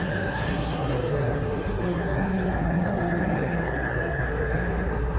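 Steady low mechanical hum with a faint high whine held through it, unbroken throughout.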